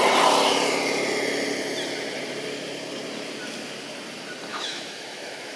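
Engine noise of something passing, swelling to its loudest about half a second in and then slowly fading away.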